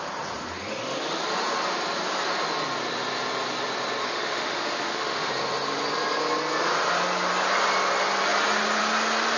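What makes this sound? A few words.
car engine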